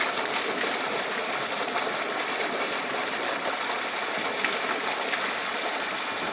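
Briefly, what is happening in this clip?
Water gushing out of a discharge pipe and splashing onto the lake surface as fish are released from a stocking tank.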